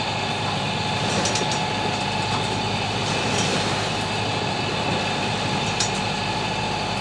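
Steady noise of a Westsail 42 sailboat under way in a rough, windy sea: wind and water rushing past, with a low steady hum underneath and a few faint ticks.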